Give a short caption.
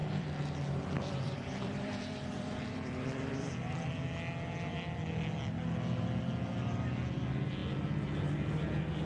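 Engines of several classic cars driving round a circuit together, their pitch gliding up and down as they accelerate and slow, over a steady low drone.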